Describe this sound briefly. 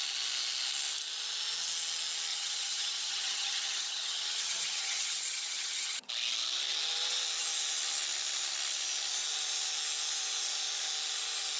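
Electric angle grinder with an abrasive disc grinding steel, a steady grinding hiss over a motor whine whose pitch wavers as the disc is worked against the metal.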